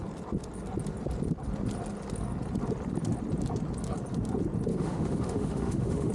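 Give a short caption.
Skateboard wheels rolling over a paved path and brick paving: a continuous rumble with rapid clattering clicks.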